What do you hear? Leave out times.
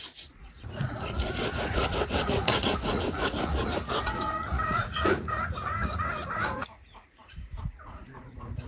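Knife scraping the scales off a large fish in rapid strokes.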